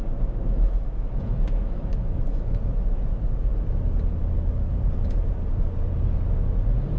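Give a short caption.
Car engine and road noise heard from inside the cabin while driving: a steady low rumble.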